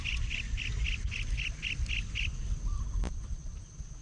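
Rhythmic high-pitched chirping calls from an animal, about four a second, stopping about two and a half seconds in, over a faint steady high tone and low rumble; a single sharp click comes a little after three seconds.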